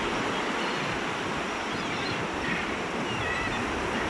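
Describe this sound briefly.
Ocean surf washing steadily onto a sandy beach.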